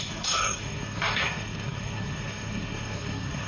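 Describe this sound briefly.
A hammer knocking and clinking on the loader's steel parts, a few sharp separate strikes, over an engine idling steadily.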